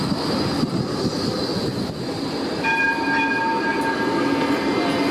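Bombardier Flexity 2 tram passing close by at low speed on street track, its wheels and running gear giving a steady rumble. A high tone sounds for about a second and a half around two and a half seconds in, and a steady hum comes in near the end.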